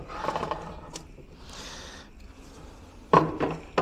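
A battery cell pack being handled and set down in its plastic case: a knock at the start, scraping and rubbing for about a second, then two more knocks about three and a half seconds in and a third at the end.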